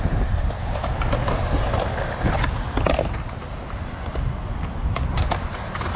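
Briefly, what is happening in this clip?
Skateboard wheels rolling over concrete, a steady low rumble, with a few sharp clacks of boards on the ground.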